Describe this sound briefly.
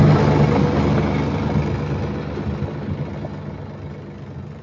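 A tractor engine running steadily with a low hum.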